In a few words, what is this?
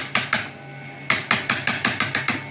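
hand saw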